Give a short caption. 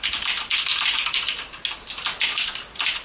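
Typing on a computer keyboard.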